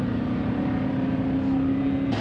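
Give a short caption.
Drag-racing cars launching and accelerating hard down the strip.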